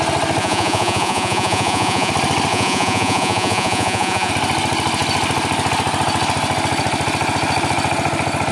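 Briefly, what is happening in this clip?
Two-wheel power tiller's single-cylinder diesel engine running steadily under load while tilling a flooded paddy field. Its sound changes abruptly a few times.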